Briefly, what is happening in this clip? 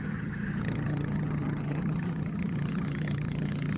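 Honda four-stroke kart engine running hard on track, recorded on board.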